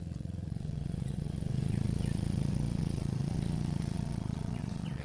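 A motor vehicle's engine running with a low, even hum, swelling about two seconds in and easing off again near the end.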